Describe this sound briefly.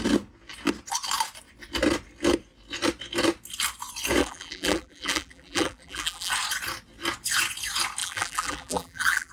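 Ice being crunched and chewed in the mouth.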